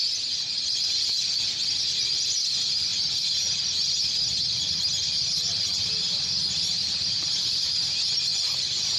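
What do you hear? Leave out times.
A dense, steady, high-pitched chorus of many calling animals, starting suddenly and holding unchanged.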